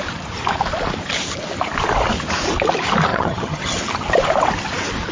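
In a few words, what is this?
kayak paddle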